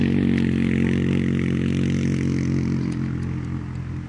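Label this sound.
ATV engine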